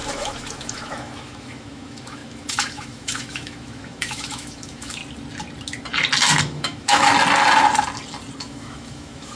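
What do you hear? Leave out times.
Water swirling and draining out of a stainless steel sink in a steady low rush.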